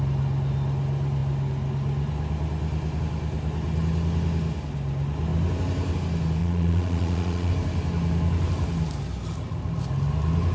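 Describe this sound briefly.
Engine of the vehicle towing a car, running at low revs with its pitch rising and falling as it pulls the car along.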